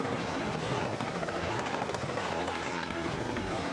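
Steady drone of a firefighting helicopter overhead, mixed with the rushing hiss of water and foam jets sprayed onto burning alcohol tanks.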